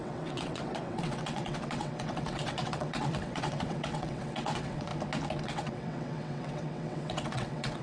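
Typing on a computer keyboard: a run of quick key clicks for about six seconds, a short pause, then a brief burst of keystrokes near the end.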